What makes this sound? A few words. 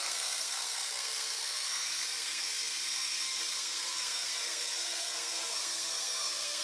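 impact driver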